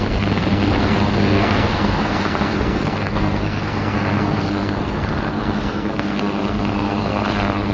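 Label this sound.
helicopter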